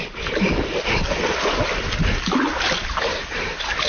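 Water splashing and sloshing irregularly as a hooked black bass is fought and brought in.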